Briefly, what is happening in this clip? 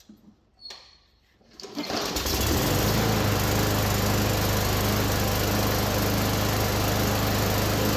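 Briggs & Stratton push-mower engine, freshly fitted with a rebuilt plastic carburetor, being test-started: a few light knocks.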